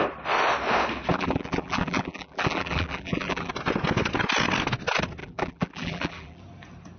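Rustling, crinkling and scraping of a deflated air mattress's plastic and fabric as it is folded and stuffed into its carry bag, in a dense run of irregular crackles that dies away about six seconds in.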